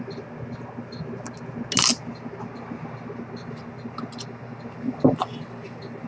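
Small hard objects handled on a watchmaker's bench: one sharp metallic clink about two seconds in and a duller knock about five seconds in, with faint light ticks between.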